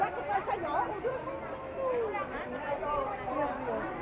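Several people talking at once around a crowded market fish stall, with one voice drawing out a long syllable that falls in pitch about halfway through.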